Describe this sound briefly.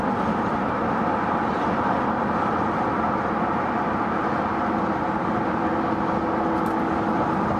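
Steady road noise and drivetrain hum inside a pickup truck's cab at highway speed, with the tyres running on concrete pavement while the truck tows a camper.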